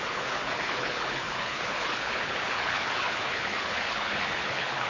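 HO-scale model container train of Koki flat wagons rolling past on the track: a steady rushing noise of metal wheels on the rails.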